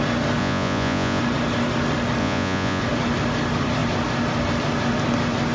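Steady mechanical room hum with a constant low tone, like a ventilation or air-handling fan running, unchanging throughout.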